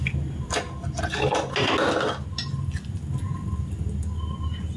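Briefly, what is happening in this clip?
Metal spoon scraping and tapping against small plastic cups as a grated cassava mixture is spooned in and pressed down.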